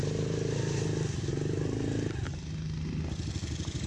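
Dirt bike engine revving up and down as the bike rides through a muddy water puddle, with water splashing.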